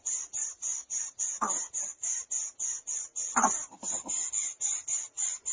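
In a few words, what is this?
insects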